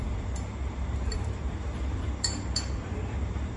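A metal spoon clinking against the inside of a mug, about five light clinks with a brief ring, the two loudest close together near the end.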